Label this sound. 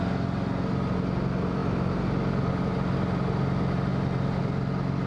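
aircraft engine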